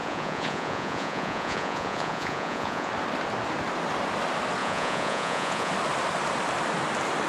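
Steady rush of flowing water from a mountain stream, swelling slightly toward the end.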